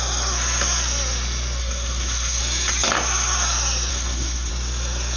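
Clockwork spring motor of a wind-up toy gorilla running with a steady whir, and a single knock about three seconds in.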